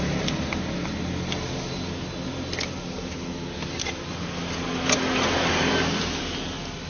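Sharp metallic clicks, about one a second, as a flat-blade screwdriver turns the tensioner adjuster of a Honda Vario 110 engine counterclockwise. Under them runs a steady low engine hum.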